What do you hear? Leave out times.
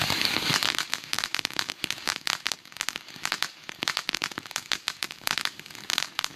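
A Red Rhino "Puppy Love" ground fountain firework spraying with a steady hiss.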